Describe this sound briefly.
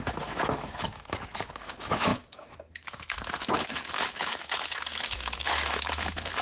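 A cardboard hanger box of football trading cards being torn open and its plastic-wrapped card stack crinkled.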